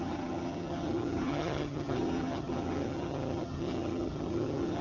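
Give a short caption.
2007 KTM 250 EXC-F's single-cylinder four-stroke engine running under load, its revs dropping briefly and climbing again many times as the throttle is rolled off and back on.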